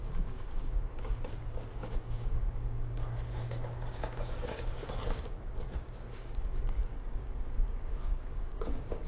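Handling noises at close range: light irregular clicks, taps and rustling as small objects are picked up and set down, with a low hum through the first half.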